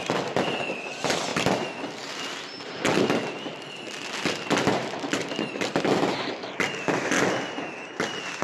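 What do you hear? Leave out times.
New Year's Eve fireworks and firecrackers going off in dense, irregular volleys of bangs and crackles, with a wavering high-pitched tone underneath through most of it.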